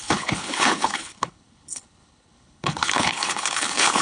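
Paper sugar bag crinkling as it is handled and tipped to spoon out sugar. Two spells of crinkling with about a second of quiet between them.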